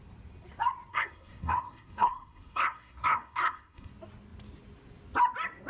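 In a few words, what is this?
dog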